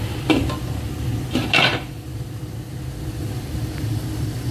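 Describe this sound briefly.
Glass lid being set on a metal cooking pot to cover the curry.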